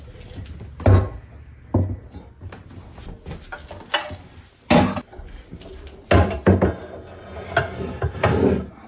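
Pots and pans being set down and stacked in a towel-lined kitchen cabinet: a string of sharp clunks and clinks, about half a dozen, with scuffing and rustling between them.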